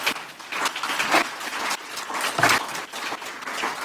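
Audience applauding, a scatter of many irregular hand claps.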